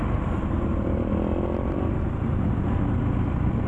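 Bajaj Pulsar NS200 motorcycle engine running at road speed under a steady rumble of wind on a helmet-mounted microphone; a faint engine note rises briefly between one and two seconds in.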